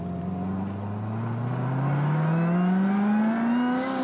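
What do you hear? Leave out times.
Supercharged 6.2-litre V8 of a 2016 Corvette Z06, built up by LMR, pulling hard under acceleration.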